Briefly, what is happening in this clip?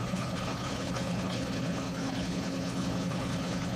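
Continuous machinery running at a structure fire, engines and pumps.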